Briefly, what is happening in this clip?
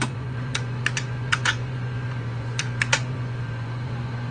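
Typing on a computer keyboard: a run of irregular key clicks, entering a line of text into a word processor.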